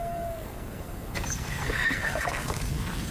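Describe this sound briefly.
Water trickling and sloshing around a paddled canoe, with drips and small splashes from the paddle.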